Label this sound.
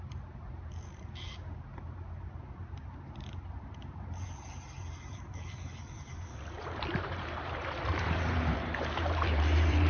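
river water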